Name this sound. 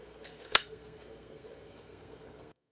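blender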